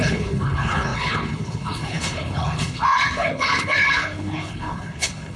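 Children's voices chattering and calling, with one loud high-pitched child's call about three seconds in, over a low background rumble.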